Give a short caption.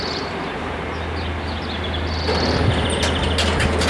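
Level crossing as the barriers rise after a train has passed.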